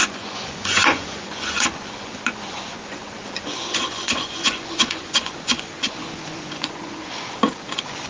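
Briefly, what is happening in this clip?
Zelite Infinity 10-inch chef's knife cutting through raw carrot and striking an end-grain wooden board.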